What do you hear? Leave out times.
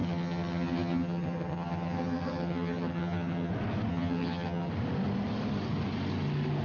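Several race car engines running and revving at once, rising and falling in pitch as the cars lap the dirt oval.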